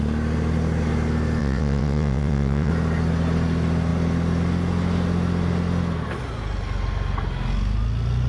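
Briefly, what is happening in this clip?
CAT D7R bulldozer's diesel engine running under load from the operator's seat.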